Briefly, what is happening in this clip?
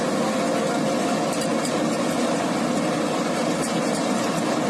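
Standard TSC-513 tractor-mounted combine harvester running steadily as it harvests ripe rice: the tractor engine and the harvester's cutting and threshing machinery make one loud, even drone.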